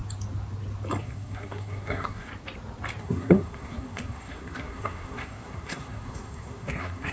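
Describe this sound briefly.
Light scattered clicks and scrapes of a metal fork and spoon against a plate while eating.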